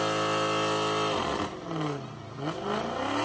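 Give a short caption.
Dodge Challenger engine held at high revs during a tyre-smoking burnout.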